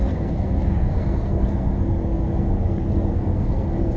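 A moving RV's engine and tyre noise: a steady, loud low rumble with a faint engine hum.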